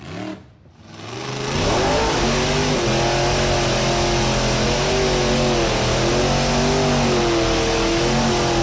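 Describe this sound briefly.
Rock bouncer buggy engines revving hard in repeated bursts, the pitch sweeping up and down as they climb.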